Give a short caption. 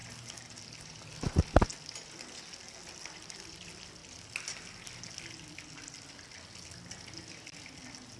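Battered chicken pieces deep-frying in hot oil: a steady sizzling hiss with fine crackles.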